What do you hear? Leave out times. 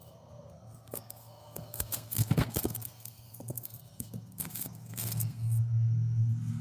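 Phone microphone handling noise.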